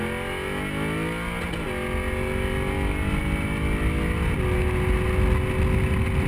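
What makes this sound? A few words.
car engine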